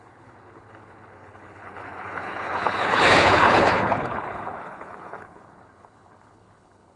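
A pickup truck driving past on gravel, its noise building to a peak about three and a half seconds in and then fading away.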